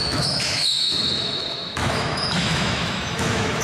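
Basketball game in a large gym: a ball being dribbled on the hardwood court, basketball shoes squeaking on the floor in drawn-out high squeals through the first half, and players' voices echoing in the hall.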